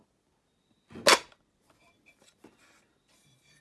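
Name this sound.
motor housing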